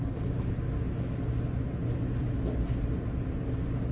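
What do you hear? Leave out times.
Steady low hum of room tone, with a few faint ticks scattered through it.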